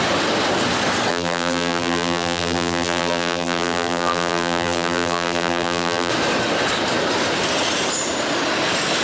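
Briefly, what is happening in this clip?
CSX double-stack intermodal train's container well cars rolling past at close range: a steady, loud din of steel wheels on the rails.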